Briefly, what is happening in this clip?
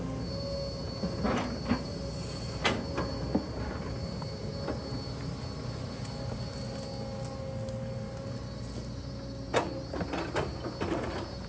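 Excavator working: its diesel engine runs steadily under a constant hydraulic whine.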